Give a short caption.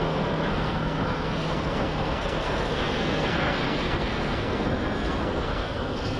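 Motorcycle engine under way.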